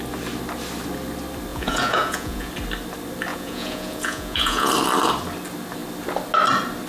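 Tableware being handled during eating: a knock about two seconds in, a brief rustle around the middle, and two sharp knocks near the end.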